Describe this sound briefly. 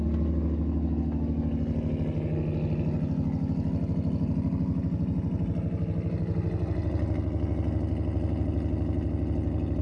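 2008 Ford Mustang's 4.0 L V6 with long-tube headers idling loudly through its dual exhaust, with a steady, rhythmic pulse. The engine has just fired up on a reconnected battery after being stored.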